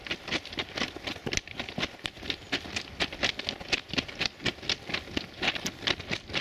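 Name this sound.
footsteps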